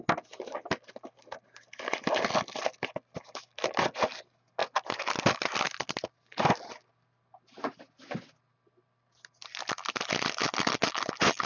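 A trading card box being opened and a foil card pack crinkling and tearing open by hand, a run of sharp crackles and clicks with short pauses. The crinkling is densest and loudest near the end as the pack is torn.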